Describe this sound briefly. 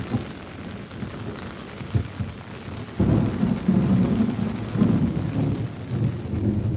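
Steady rain hiss fading in.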